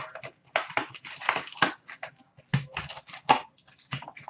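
Foil-wrapped Upper Deck hockey card packs and their cardboard box being handled, crinkling and rustling in short irregular bursts.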